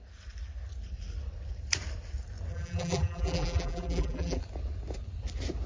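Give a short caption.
Rustling and scraping with scattered light clicks and two sharp knocks.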